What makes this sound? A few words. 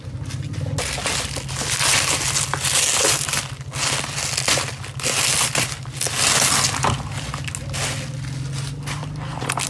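bubble wrap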